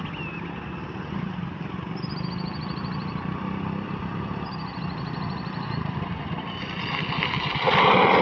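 Motorcycle engine running as the bike approaches, growing louder and then loud for its last second as it passes close, before cutting off suddenly.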